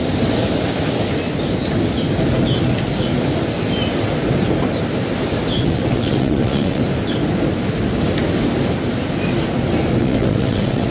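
Steady wind noise with small birds chirping over it, short high calls every second or so.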